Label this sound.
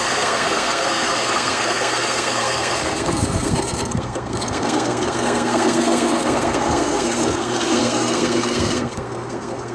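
wood lathe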